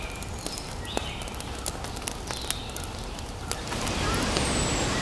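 Small campfire crackling with sparse snaps, and a few short high bird chirps. About four seconds in, a steady hiss of background noise rises under them.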